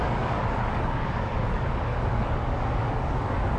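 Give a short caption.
Steady city street traffic noise heard from a moving vehicle: a continuous low rumble of engines and tyres, with several vehicles passing by.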